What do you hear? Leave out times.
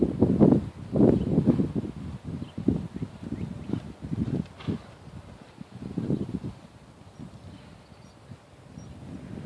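A horse cantering on sand footing.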